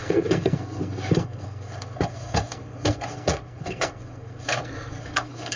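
Irregular metallic clicks, taps and scrapes as a screwdriver pries at the sheet-steel case of a satellite TV receiver and the metal top section is worked loose. The section is stuck fast.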